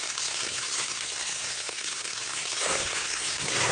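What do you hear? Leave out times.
A small snow shovel scoops and scrapes packed snow, with boots crunching in snow: a crunchy hiss broken by scattered sharp knocks and scrapes.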